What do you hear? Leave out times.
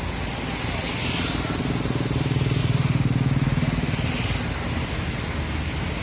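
Big diesel coaches idling close by.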